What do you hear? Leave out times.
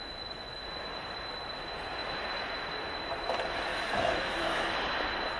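Ice hockey play heard from the rink glass behind the goal: a steady scraping of skates on ice.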